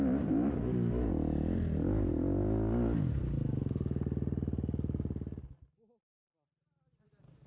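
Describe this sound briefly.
Enduro dirt bike engines running and revving up and down as the bikes ride a muddy forest trail.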